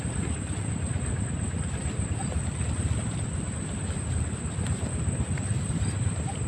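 Outdoor field ambience: a low, uneven rumble of wind on the microphone under a steady high-pitched whine, with a few faint ticks and rustles from the grazing herd; no goat calls.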